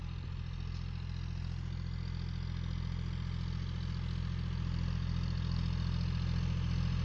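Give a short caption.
John Deere tractor's diesel engine running steadily under load while pulling a rotary tiller through dry soil.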